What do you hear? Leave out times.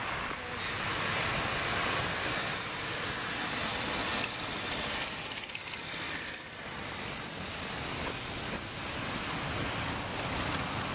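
A long procession of motorcycles, mostly cruisers, riding past one after another, many engines running together in steady engine and road noise.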